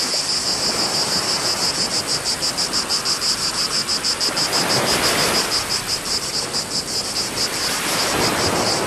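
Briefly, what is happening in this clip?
A steady, fast-pulsing chorus of cicadas.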